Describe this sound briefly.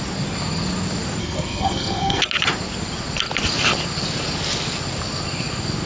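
Insects (crickets or cicadas) shrilling steadily in the field.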